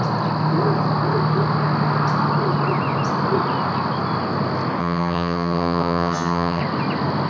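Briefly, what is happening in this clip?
Outdoor ambience at a treetop hawk nest: a steady rush of background noise and a steady high whine.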